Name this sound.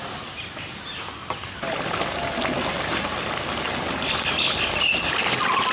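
simmering curry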